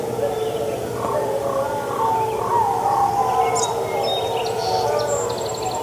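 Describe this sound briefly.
A pack of canids howling in chorus: several overlapping, wavering howls at once.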